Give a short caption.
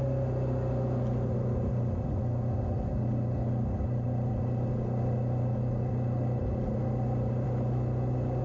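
Motorcycle engine running at a steady cruising speed, heard from a camera mounted on the moving bike, with wind rumbling on the microphone.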